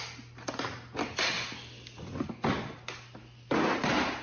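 Hard plastic tool cases being handled inside a plastic Milwaukee Packout toolbox: a run of clicks and knocks, then two louder scraping rushes near the end as a case is lifted out.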